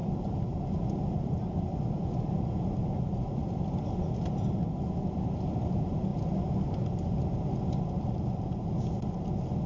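Steady low cabin rumble of an Airbus A330-300 airliner in cruise flight, the drone of engines and airflow, with a few faint clicks of cutlery on a meal tray.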